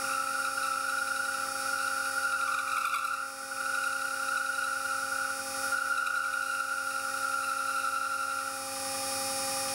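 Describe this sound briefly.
Solid carbide end mill cutting a slot into a metal block on a milling machine: a steady, high singing whine that wavers and creeps slightly upward in pitch, over the machine's steady running hum.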